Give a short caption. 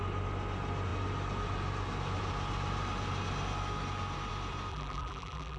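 Tractor diesel engine running steadily while it powers and pulls a towed mobile brick-making machine. Its low, even drone is mixed with mechanical clatter and a steady high whine.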